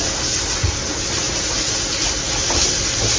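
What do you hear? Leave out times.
Steady hiss, with a few faint soft taps as a ball of bread dough is rolled by hand on a granite countertop.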